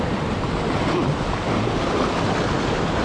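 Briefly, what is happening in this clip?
Sea surf surging and breaking against rocks on a shore in a high swell: a steady rush of churning water.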